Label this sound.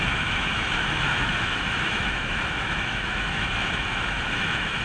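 motorcycle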